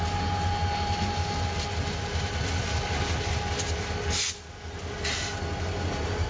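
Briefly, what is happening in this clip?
CSX diesel freight locomotives passing close by, their engines and wheels rumbling steadily and getting louder as the units come alongside.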